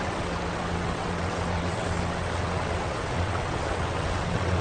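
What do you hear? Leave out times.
Small rocky stream rushing over stones and riffles: a steady, even rush of water.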